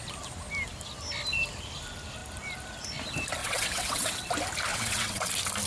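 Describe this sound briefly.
Muddy shallow water splashing and trickling as hands grope through it for fish.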